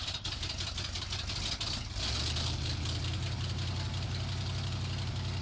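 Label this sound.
truck engine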